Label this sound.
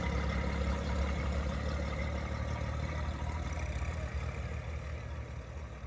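tractor engine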